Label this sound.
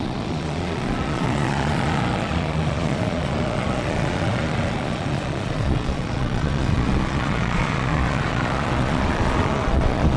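jet engine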